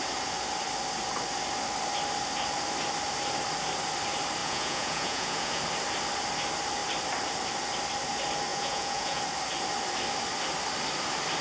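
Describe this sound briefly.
Rotating konpeito pan tumbling a bed of small sugar grains: a steady sandy hiss with faint ticking of grains over the pan's machinery.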